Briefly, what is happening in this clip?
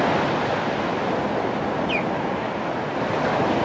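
Caribbean Sea surf breaking and washing over a rocky shore.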